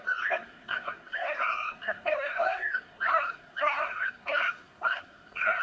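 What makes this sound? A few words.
dog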